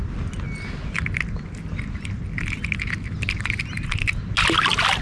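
A hooked tailor thrashing at the water's surface: a run of small, sharp splashes and flicks, thickening towards the end, with one bigger splash near the end.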